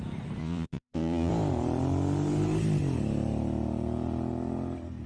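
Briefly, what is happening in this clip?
Motorcycles riding past one after another, engines revving, their pitch rising and falling as each goes by. The sound cuts out abruptly for an instant several times.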